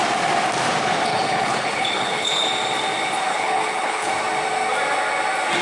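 Basketball bouncing on a gym floor during a pickup game, with several players' voices calling out, echoing in a large gym.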